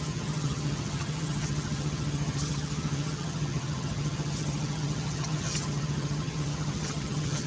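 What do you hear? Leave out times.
Steady low drone of a running engine, unchanging throughout, with a few faint ticks over it.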